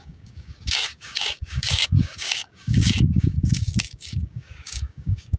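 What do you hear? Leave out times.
Knife slicing through a raw onion held in the hand: a run of short, crisp crunches at irregular intervals, one per cut, with low rumbling bursts underneath.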